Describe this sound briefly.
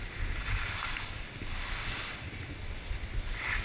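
Skis sliding over packed snow, with the edges scraping in swells of hiss at each turn, over wind rushing on the microphone.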